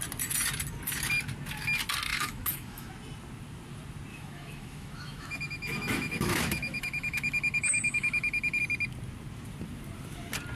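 Drink vending machine: coins clatter into the slot, then the machine beeps rapidly for a few seconds while a can drops with a heavy thud. Near the end the plastic dispensing flap rattles as the can is taken out.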